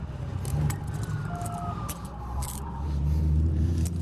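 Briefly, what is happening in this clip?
A vehicle engine running close by, a steady low rumble, with scattered sharp clicks.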